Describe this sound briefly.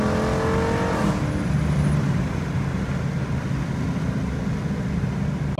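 Dodge Challenger R/T's 5.7-litre Hemi V8 heard from inside the cabin while driving: a steady cruise.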